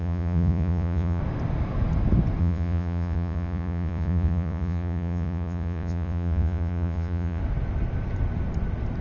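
Cat licking a lickable paste treat from a squeezed tube, with small wet clicks, over a steady low rumble.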